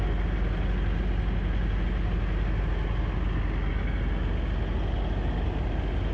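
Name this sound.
truck engine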